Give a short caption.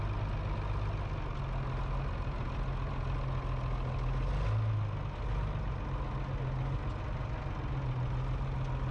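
1976 Muir-Hill 121 Series II tractor's 6.2-litre six-cylinder diesel engine running at low, steady revs as the tractor drives slowly across grass.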